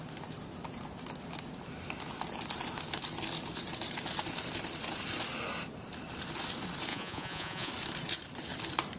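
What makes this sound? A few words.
paper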